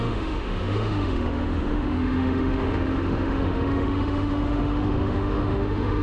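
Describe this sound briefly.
AKT TT 200 DS motorcycle's single-cylinder engine pulling under way, with wind and road noise.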